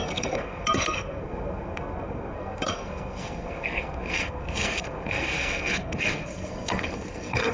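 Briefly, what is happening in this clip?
Metal tongs and a knife clinking and knocking against a barrel grill's metal tray and rack as meat is cut from a stacked doner.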